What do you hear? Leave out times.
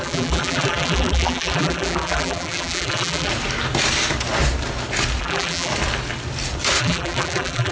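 Waterlogged, soapy sponges squeezed and kneaded by hand in a sink of water: irregular wet squishing and sloshing.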